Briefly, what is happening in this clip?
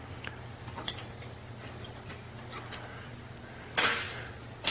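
Floating brake caliper being worked by hand over new disc brake pads: faint scattered metal clicks and taps.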